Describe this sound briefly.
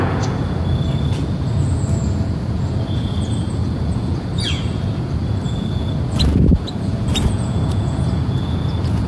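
Brown-headed nuthatches giving short, high, squeaky call notes, repeated again and again over a steady outdoor hiss.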